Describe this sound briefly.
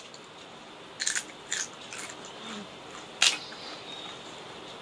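Close-up eating sounds as a person chews handfuls of rice eaten by hand: several short, sharp mouth clicks and crunches at irregular intervals.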